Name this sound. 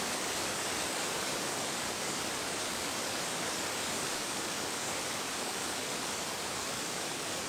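waterfall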